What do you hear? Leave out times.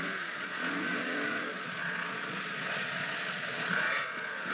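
Husqvarna FX 350 four-stroke single-cylinder dirt bike engine being ridden hard off-road, its revs rising and falling as the throttle opens and closes. A few sharp knocks from the bike over rough ground.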